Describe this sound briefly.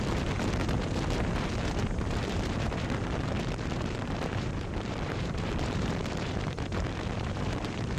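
Wind buffeting the microphone on a moving motorcycle, over the steady low hum of its engine.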